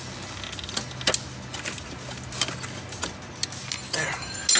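Hands working a coolant hose onto its plastic quick-connect fitting: scattered light clicks and knocks over a steady low hum, with a louder clatter of clicks near the end.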